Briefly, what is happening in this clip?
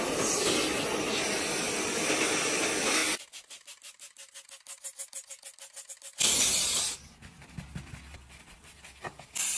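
Handheld steam cleaner hissing in long, steady jets. Two quieter stretches of fast, regular scrubbing strokes break it up.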